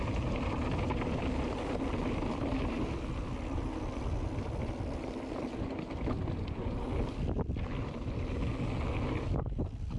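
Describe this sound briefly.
Mountain bike descending a rough downhill trail, heard from a camera on the rider or bike: steady wind rush on the microphone over tyre rumble and rattle.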